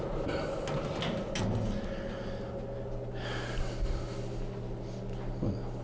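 A baking dish is set into a French-door countertop oven and the doors are shut: a few light clicks and knocks, over a low steady hum.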